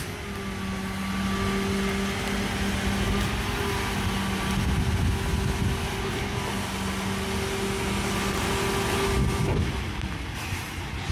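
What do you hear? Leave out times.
Refuse truck's hydraulic bin lifter and power take-off running with a steady hum while a wheelie bin is lifted and tipped.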